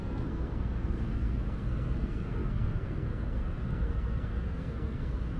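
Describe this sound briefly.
Busy city street ambience dominated by vehicle traffic.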